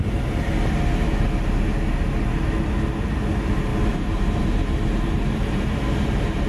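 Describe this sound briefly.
Tugboat's diesel engines running steadily, a low drone heard on the tug's own deck over a hiss of wind and sea.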